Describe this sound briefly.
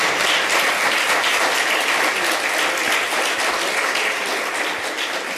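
Audience applauding steadily.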